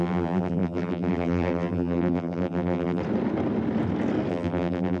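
BMW R 18 Bagger riding at freeway speed: steady wind rush on the microphone mixed with the drone of its 1802 cc boxer twin.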